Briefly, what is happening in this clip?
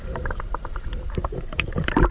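Underwater sound through a diver's camera housing: a muffled gurgling wash of water, with a few sharp clicks.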